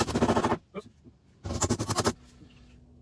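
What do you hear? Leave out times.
Wooden mallet driving a dowel into a draw-bored mortise-and-tenon joint.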